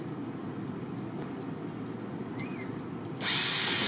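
A construction robot's power screwdriver driving a screw up into a ceiling board: a low steady hum, then about three and a half seconds in a loud whirring buzz as the driver starts turning.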